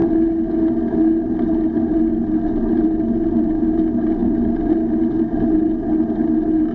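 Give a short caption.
Steady hum and rumble of a bicycle riding along an asphalt road, picked up by an SJ4000 action camera mounted on the bike: tyre and wind noise held at one pitch with no change.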